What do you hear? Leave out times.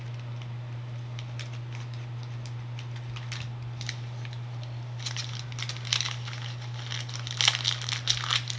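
Pokemon trading cards being handled and arranged side by side.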